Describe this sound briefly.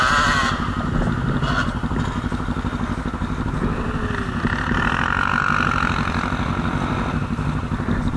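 Nearby quad engine idling steadily while dirt bikes and quads ride a sand track, their engines revving up and down.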